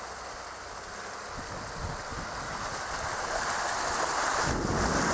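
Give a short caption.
Land Rover Discovery 3 driving slowly past at close range on a wet, muddy track.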